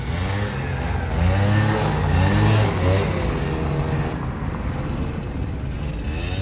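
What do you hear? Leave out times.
Small single-cylinder engine of a vehicle being ridden.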